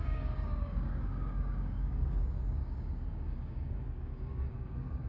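Steady low rumble of a Toyota car driving, heard from inside the cabin. Faint tones slide downward in pitch during the first couple of seconds.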